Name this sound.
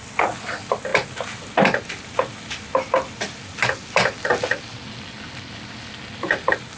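pan stirring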